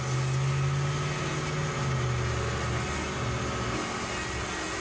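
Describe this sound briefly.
Battery-powered Stihl chainsaw running under the trigger and cutting into the wood of a carving, with a steady electric motor whine and chain noise.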